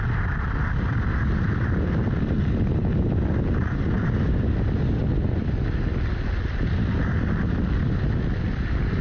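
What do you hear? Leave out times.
Knobbly tyres of an electric scooter rolling over a gravel path, a steady crunching rumble with wind buffeting the microphone.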